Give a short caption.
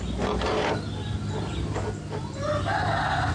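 A rooster crowing.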